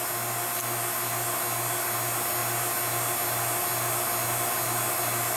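HVAC vacuum pump running steadily, with a faint regular pulsing in its low hum. It is pulling a deep vacuum through a flexible refrigerant hose, and the vacuum has levelled off at about 143 microns and is dropping no further.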